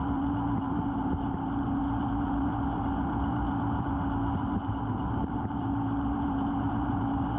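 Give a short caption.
Gauge 0 model locomotive starting off and running along the track.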